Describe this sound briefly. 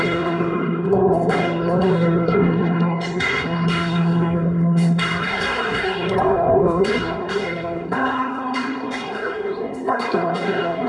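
Bronze church bells rung close up in the tower in a rapid festive repique, their clappers pulled by hand-held ropes, many strikes overlapping into a continuous loud peal.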